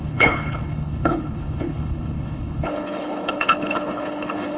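Metal clinks and light ticks from a camshaft being worked out of a Jeep 4.0L inline-six block by a rod threaded into its nose, the lobes knocking against the cam bearings: one sharp ringing clink about half a second in, a few softer ones after, and light ticking near the end. A steady background hum changes pitch about three seconds in.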